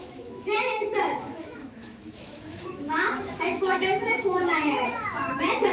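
A child's voice speaking into a microphone, in two stretches with a short pause near the middle.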